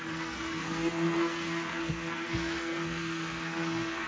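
Handheld stick blender running steadily in a bowl of cold process soap batter, mixing in glycerin added at trace.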